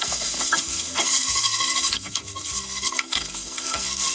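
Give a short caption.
Edamame pods stir-frying in garlic-and-chili oil in a nonstick frying pan: a steady sizzle with many clicks and scrapes from a wooden spatula and from the pods tumbling as the pan is shaken.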